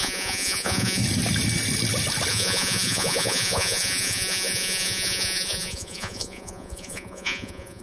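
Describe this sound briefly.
Kitchen tap running steadily into a plastic bowl of raw chicken in a stainless steel sink, with splashing as hands rub and turn the meat under the stream.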